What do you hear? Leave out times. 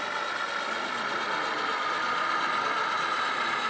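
Model freight train running past on layout track, its diesel locomotives' motors and gears whining steadily with the wheels rolling on the rails.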